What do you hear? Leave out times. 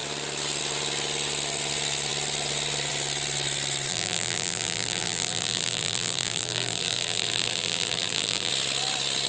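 Tractor diesel engine running steadily and hard under heavy load as it drags a disc harrow through deep sand, its rear tyres digging in.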